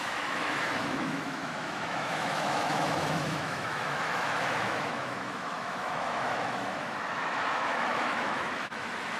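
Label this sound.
car traffic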